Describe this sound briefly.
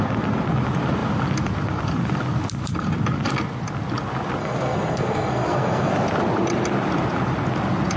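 Bicycle rolling along a paved path: steady tyre rumble and wind on the microphone.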